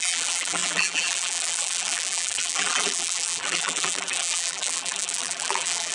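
Packaging crinkling as it is handled: an irregular run of crackles and rustles.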